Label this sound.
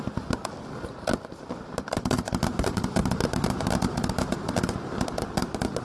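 fireworks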